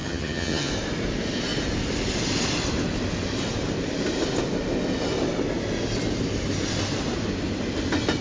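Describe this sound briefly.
CSX double-stack container train's well cars rolling past close by: a steady loud rumble of steel wheels on rail.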